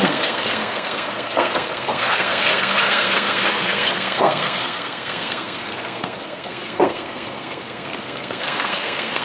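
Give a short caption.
A steel ladle clinking and scraping against a wok and metal bowls in a series of sharp clicks.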